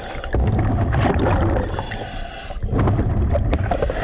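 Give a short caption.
Underwater sound of a scuba diver in a strong river current: a loud, low rushing rumble of the current buffeting the camera.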